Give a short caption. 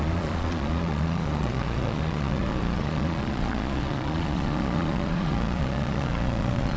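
Steady outdoor city background noise.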